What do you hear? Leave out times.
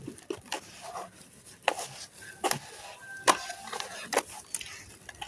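Hands crushing and crumbling lumps of dry mud: irregular sharp crunches and crackles, with gritty rustling of dirt falling between them.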